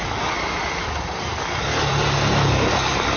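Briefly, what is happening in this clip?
Motorcycle engine running as the bike rides along at low speed, under a steady rush of wind and road noise on the microphone.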